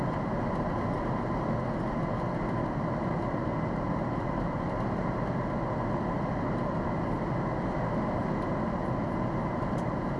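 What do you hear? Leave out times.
Steady cabin noise inside a Boeing 767-400ER airliner: jet engine and airflow noise as a constant rush with a steady whine on top.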